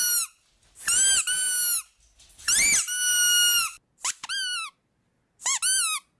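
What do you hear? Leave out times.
High-pitched squeaky-toy squeaks, mostly in quick pairs.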